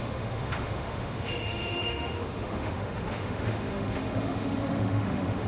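City street traffic with a tram approaching along its tracks: a steady low rumble of wheels and motors that grows a little louder near the end. A brief high-pitched tone sounds about one and a half seconds in.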